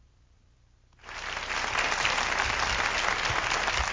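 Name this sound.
applause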